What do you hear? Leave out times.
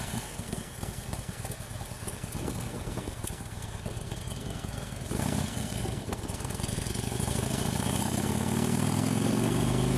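Motorcycle engine running under way, its pitch rising and falling several times as it speeds up and eases off.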